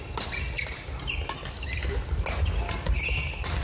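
Badminton rally: sharp racket strikes on the shuttlecock, roughly one every half-second to second, with sports shoes squeaking and thudding on the wooden court floor.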